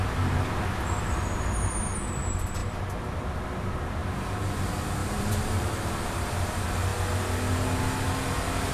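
Cabin sound of a BMW E90 325i's straight-six at speed, with heavy road and wind rumble. The engine note drops as the driver lifts off, then climbs again under hard acceleration near the end.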